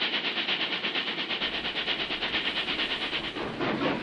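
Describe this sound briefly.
Steam train running at speed.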